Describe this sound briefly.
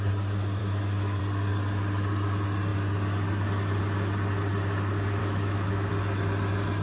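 Salvaged appliance electric motor driving a makeshift lathe's large belt-driven wheel.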